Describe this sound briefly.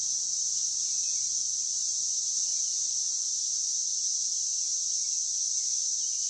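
Chorus of cicadas: a steady, unbroken high-pitched drone with no pauses or changes in loudness.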